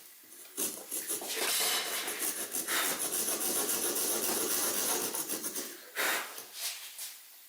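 Japanese pull saw cutting a small hardwood frame piece against a guide block, a fast run of short rasping strokes that starts about a second in and goes on for about five seconds, with one last short stroke before it stops.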